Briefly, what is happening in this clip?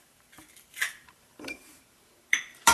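Eggs cracked over a glass baking dish: a few light clicks and shell crackles.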